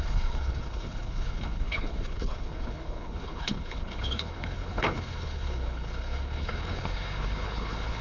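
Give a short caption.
Low, steady rumble of street traffic, with a few sharp clicks and knocks scattered through it.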